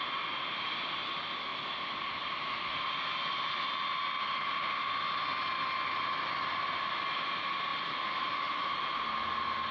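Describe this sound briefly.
Turbofan jet engines of B-52H Stratofortress bombers running at low taxi power.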